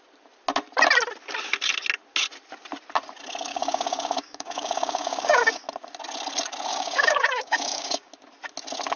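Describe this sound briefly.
Hands working on an old geared hand drill: clinks and knocks of metal parts and tools against the bench.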